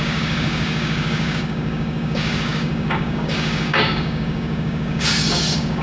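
Pneumatic manipulator arm letting out air in hissing bursts as it lowers a square tube. A sharp metal click comes about four seconds in and a brief high hiss just after five seconds, over a steady low hum.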